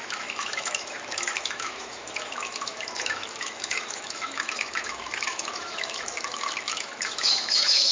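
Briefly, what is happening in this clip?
A thin stream of water pattering and dripping into a shallow ceramic basin of water, a steady run of small irregular splashes.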